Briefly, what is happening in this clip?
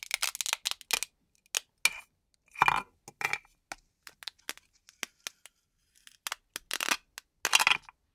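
Hook-and-loop (Velcro) tearing apart again and again as a knife cuts plastic toy fruits and vegetables free of a Velcro disc.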